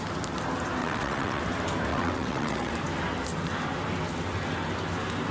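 Steady rushing jet noise of an Airbus A350 airliner passing low overhead on approach, mixed with falling rain and a few faint ticks of raindrops.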